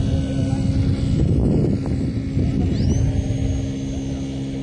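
Twin electric motors and propellers of an RC model plane running at a steady pitch, with a brief louder rush of noise about one and a half seconds in.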